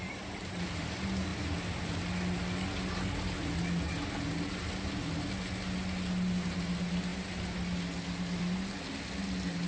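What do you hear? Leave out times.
Heavy rain pouring down on a cobbled street, a steady hiss of falling water.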